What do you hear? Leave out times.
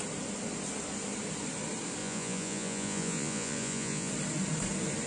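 Steady mechanical hum of a running fan or appliance motor, with a handful of sharp clicks scattered through it.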